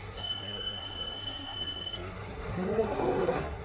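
Door-closing warning tone of a London Underground 2009 Stock Victoria line train, a steady high beep lasting about two seconds, then the train pulling away: the traction motor whine rises in pitch and the running noise grows louder from a little past halfway.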